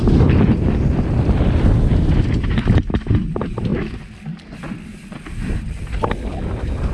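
Wind buffeting the microphone during a ride on a rough enduro trail, a loud low rumble. About two and a half seconds in it drops and breaks into scattered sharp knocks and rattles.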